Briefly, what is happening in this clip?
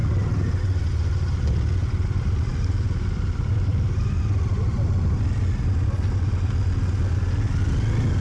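Bajaj Dominar's single-cylinder motorcycle engine running steadily at low speed, heard from the rider's seat as a loud, even low rumble.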